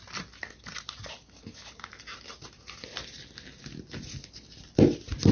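Foil-backed origami paper crinkling softly as hands crease and shape it, with three louder knocks near the end.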